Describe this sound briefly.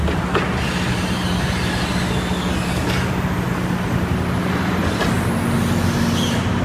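Hydraulic drive of a moving-floor (walking floor) trailer running while its aluminium floor slats slide back and forth.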